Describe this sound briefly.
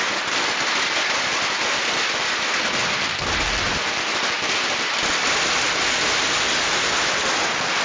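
A long chain of red-paper firecrackers going off.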